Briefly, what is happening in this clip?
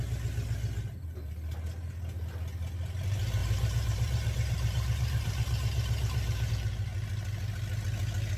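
A motor vehicle's engine running and pulling as it drives.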